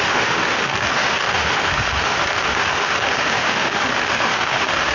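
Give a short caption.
Heavy rain falling steadily on a river surface and grassy bank, an even hiss.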